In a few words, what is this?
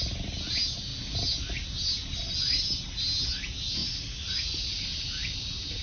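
animal call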